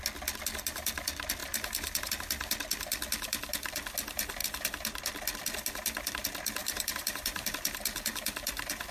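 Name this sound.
flipbook machine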